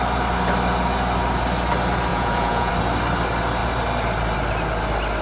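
Diesel engine of a Grove RT530E rough-terrain crane running steadily, an even low drone with no revving.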